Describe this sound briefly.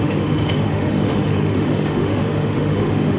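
Steady low mechanical hum from a running fan or appliance, with a few faint clicks.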